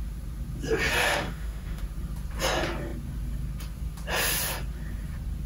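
A man breathing hard under exertion in a plank-and-reach exercise set: three short, breathy exhales about one and a half seconds apart, over a faint low room hum.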